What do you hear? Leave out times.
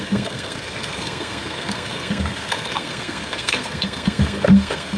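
Water running steadily from hoses into a steel basin, with scattered splashes and knocks as a plastic dipper scoops water out of the basin.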